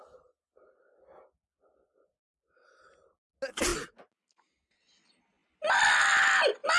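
A man sneezing: a few faint catching breaths, then a sharp sneeze about four seconds in, and near the end a louder, longer sneezing outburst in two parts.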